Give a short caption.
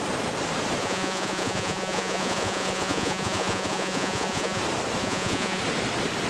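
Steady, even rushing noise like running water, unchanging throughout.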